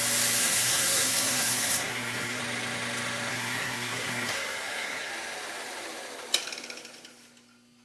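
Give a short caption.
Wood lathe motor running with a steady hum while sandpaper is held against the spinning wooden spoon, making a continuous rubbing hiss that eases off and returns a few times.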